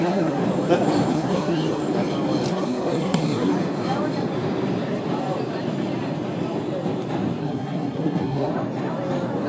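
R142 subway car running through the tunnel, heard from inside: a steady rumble and rattle of the car on the rails with occasional wheel clicks.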